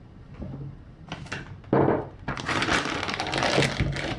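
Thin plastic zip-lock bag crinkling as it is opened out and fitted into a drinking glass, after a single knock about one and a half seconds in.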